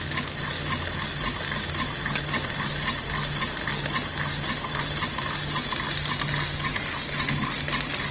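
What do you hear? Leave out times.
Homemade gamma-type Stirling engine running slowly, its linkages and crank making a steady rhythm of light clicks over a constant hiss, a sound like an old engine.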